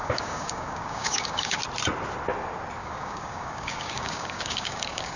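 Scattered clicks and rustles as a collapsible fabric dog bowl is set down on dry leaves and a metal water bottle is handled, then a faint steady trickle of water poured from the bottle into the fabric bowl for the last couple of seconds.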